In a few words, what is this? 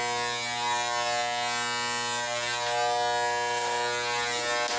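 hair clippers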